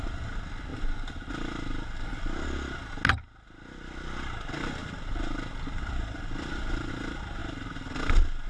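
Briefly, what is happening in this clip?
KTM 350 dirt bike's single-cylinder four-stroke engine running under changing throttle, with clattering and scraping from the bike over rough ground and brush.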